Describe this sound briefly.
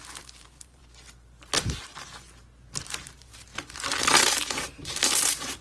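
Hands squeezing and pressing soft slime with small beads mixed in, in bursts of crackling, crinkling squishes.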